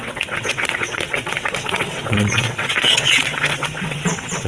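Chicken cooking in a wok over a wood-fired stove, with irregular crackling and popping.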